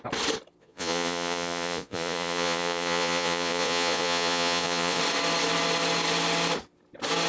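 Ninja BL660 1100-watt blender motor spinning the Nutri Ninja extraction blades in a single-serve cup of frozen berries, greens and liquid. A couple of short pulses come first, then it runs steadily for about six seconds, cuts off, and gives one more short pulse near the end.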